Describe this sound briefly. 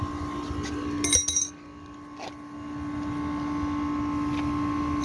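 A metal tool clinks against the compressor's mounting hardware.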